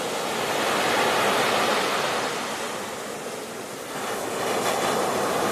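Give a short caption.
Sea waves breaking and washing in: surf that swells and fades in surges.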